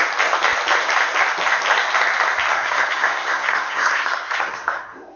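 A small audience applauding, dying away about five seconds in.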